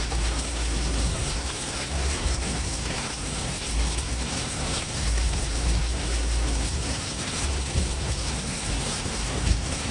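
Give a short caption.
Steady rain falling on grass, trees and pavement: an even hiss with an uneven low rumble underneath.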